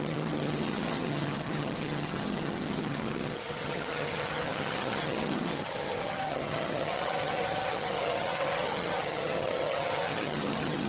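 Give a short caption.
FPV drone's electric motors and propellers whining over rushing air noise, the pitch rising and falling as the throttle changes.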